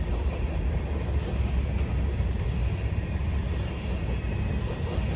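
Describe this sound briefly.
The freight cars of a CSX grain train rolling past in a steady heavy rumble, with their wheels clicking over the rail joints.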